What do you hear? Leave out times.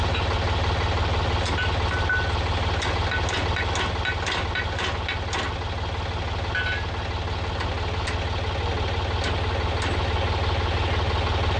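Forklift engine idling steadily.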